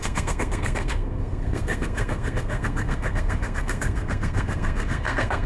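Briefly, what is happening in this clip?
Soft slime squeezed in the hands, with scattered sharp pops and clicks.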